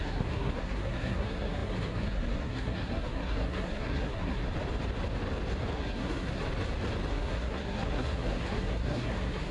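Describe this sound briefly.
Long freight train's cars rolling steadily past, a continuous rumble of steel wheels on rail.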